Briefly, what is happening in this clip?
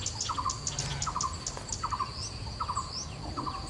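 Birds and insects.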